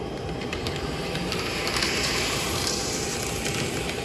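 N scale Kato-built Atlas EMD SD7 model locomotive running along the track: a faint, steady whir of its small motor and wheels on the rails, growing a little louder in the middle, with a few light clicks.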